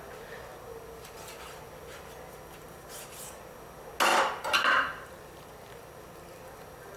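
Two sharp knocks on a wooden chopping board, about half a second apart, a little past halfway through, with only faint clicks of handling otherwise.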